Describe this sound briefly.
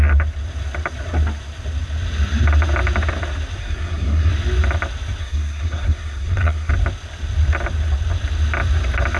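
1987 Suzuki SJ413 off-roader driving over a rutted, muddy forest trail.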